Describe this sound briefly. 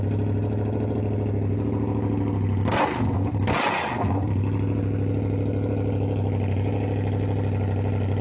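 Z200X motorcycle engine with an Akrapovic M1 exhaust, idling steadily at an even pitch.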